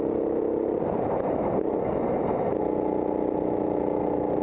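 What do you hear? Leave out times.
Go-kart engine running at speed, its pitch climbing slowly and steadily along the straights and dropping back briefly a few times as the kart slows for corners.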